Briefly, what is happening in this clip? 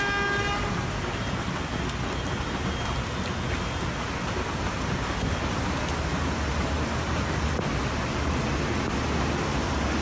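Heavy rain pouring steadily onto a flooded street.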